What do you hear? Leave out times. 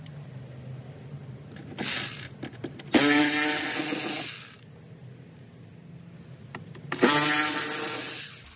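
Cordless electric ratchet whining in three bursts, backing out the screws that hold a plastic fender liner.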